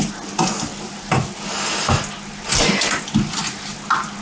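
Thick pomegranate puree slowly boiling in a pot, its bubbles bursting in faint, irregular soft pops about once every half second to second.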